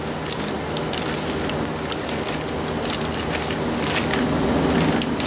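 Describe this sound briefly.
Thin plastic sheeting crinkling and rustling as it is handled and gathered around a drape, in many short crackles, over a steady low hum.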